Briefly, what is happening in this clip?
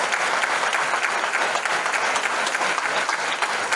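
Audience applauding, starting abruptly and holding steady.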